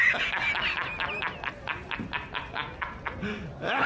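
A man's cackling laughter: a shrill held note, then a rapid run of short 'ha' bursts, about five a second, that fade away. A second shrill burst of laughter starts near the end.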